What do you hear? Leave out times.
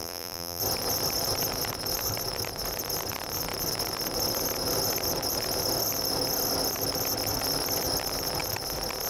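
Car driving on a snow-packed road, heard from inside the cabin: steady engine and road noise with a fine crackling of the tyres on the snow, under a steady high-pitched whine.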